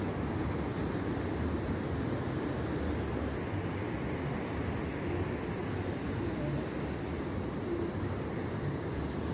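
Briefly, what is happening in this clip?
Heavy rain and wind: a steady, dense rushing noise that does not let up.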